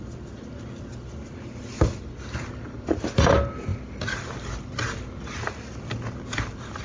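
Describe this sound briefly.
Handling sounds while raw green banana slices are salted on a plastic cutting board: scattered light clicks and knocks from the salt canister and the slices.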